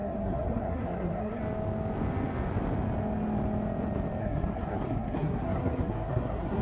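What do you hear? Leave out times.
Motorcycle engine running at highway speed under heavy wind rush on the helmet microphone.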